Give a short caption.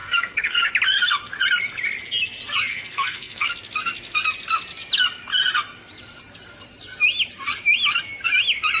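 Small birds chirping in quick runs of high, sharp notes.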